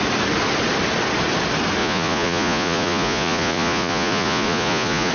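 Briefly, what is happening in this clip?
Small waterfall pouring into a rocky pool.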